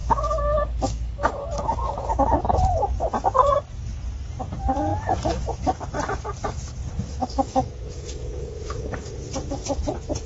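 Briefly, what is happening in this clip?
Backyard hens clucking and giving short murmuring calls while they peck at grapes, with many small tapping pecks throughout.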